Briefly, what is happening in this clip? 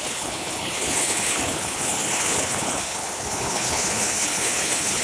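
Hose spray nozzle spraying deionized water over a car's body panels in a steady hiss, the final rinse after a wash.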